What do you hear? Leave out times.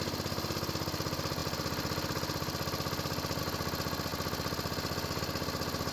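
1976 Rover Prince 19 rotary lawn mower's single-cylinder engine running just after a cold start from long storage.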